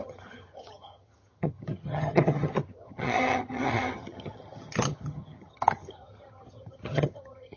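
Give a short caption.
Body-mist spray bottles knocking as they are picked up and set down on a tabletop, several sharp knocks with handling and rustling between them.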